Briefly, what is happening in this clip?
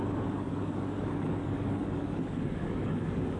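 Steady engine drone and road noise inside a moving 1998 Honda Civic hatchback's cabin, with no change in pace.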